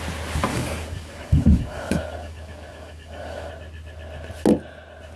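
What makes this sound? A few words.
breathing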